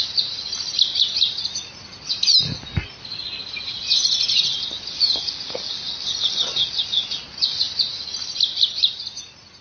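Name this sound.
bird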